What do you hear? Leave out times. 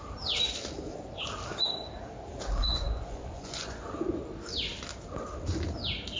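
Small birds chirping in the garden trees: repeated short calls that each sweep quickly downward in pitch, mixed with brief higher peeps.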